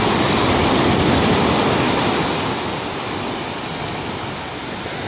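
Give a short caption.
Sea surf on a pebble beach.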